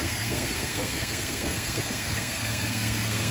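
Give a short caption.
1999 Toyota Tacoma's 16-valve four-cylinder engine idling steadily.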